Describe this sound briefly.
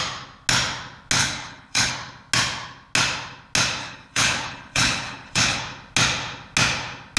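Hammer striking a metal punch to drive a press-fit wrist pin out of a Dodge 4.7L V8 piston.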